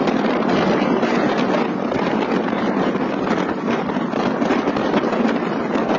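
Strong wind buffeting the microphone in a storm: a loud, steady rushing noise with constant crackle.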